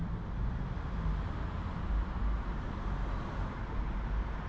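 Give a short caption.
Steady low road and tyre rumble heard inside the cabin of a Citroen C5 Aircross plug-in hybrid driving in traffic.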